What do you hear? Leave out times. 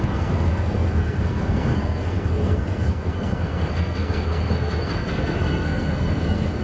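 Freight train passing close by: a heavy low rumble with rapid wheel clatter over the rail joints.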